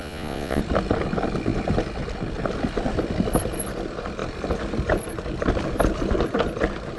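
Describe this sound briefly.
Santa Cruz Heckler mountain bike descending a rough forest trail: tyres rumbling over the dirt and roots, with constant rattling knocks from the bike as it goes over bumps.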